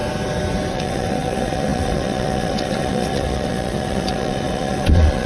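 Steady low hum and hiss with a faint, even whine, broken once by a single dull thump about five seconds in.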